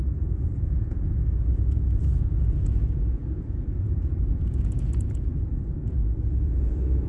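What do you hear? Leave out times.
Steady low engine and road rumble inside a moving car's cabin.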